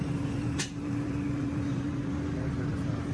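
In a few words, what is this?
motor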